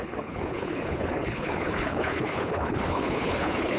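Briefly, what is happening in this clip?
Motorbike taxi riding in traffic, heard from the pillion seat: the small motorbike engine running under steady road and wind noise, with surrounding traffic.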